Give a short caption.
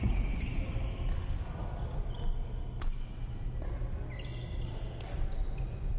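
Badminton doubles rally: rackets hitting the shuttlecock.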